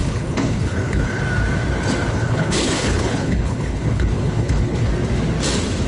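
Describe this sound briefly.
Arcade basketball machine in play: basketballs hitting the backboard and hoop and rolling back down the ramp.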